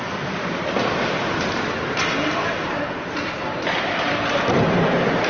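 Ice hockey game sounds: sharp knocks and thuds from sticks, puck and players against the boards, several times, over indistinct shouting voices.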